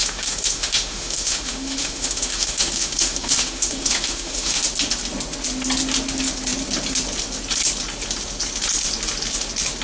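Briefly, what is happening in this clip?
Frozen dumplings frying in oil in a frying pan: irregular light crackling and popping, the dumplings finishing on the pan's residual heat.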